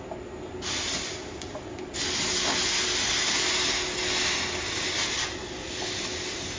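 Water poured from a jug onto a red-hot steel bolt in a vise, hissing and sizzling as it quenches the metal. A short burst comes about half a second in, then a longer, louder one that fades near the end.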